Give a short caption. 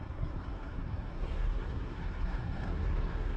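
Vantech Cordeleaves truck-based camper van driving past at low speed.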